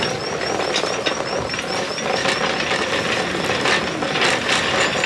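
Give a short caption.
Plastic shopping cart rolling over a tiled store floor, its wheels and basket rattling with a steady run of small clicks and knocks.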